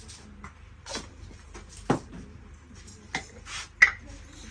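Sharp clicks and short rattles of small glass spice jars being handled and peppercorns poured into a small wooden hand grinder. The loudest clicks come about two seconds in and about four seconds in.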